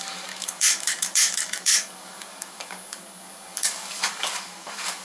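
A disposable lighter being struck, a quick run of sharp clicks about half a second in, then another click near the end as the flame catches the corner of a paper towel.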